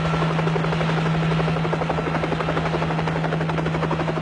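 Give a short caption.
Helicopter in flight.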